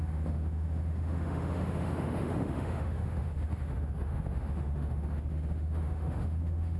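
Motorcycle engine running at a steady cruise, a constant low drone, with wind rushing over the microphone.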